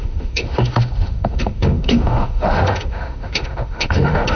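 Metal knocks and clunks as the panel under the seat of a Cat 955K track loader's cab is flipped up and handled, over a steady low rumble.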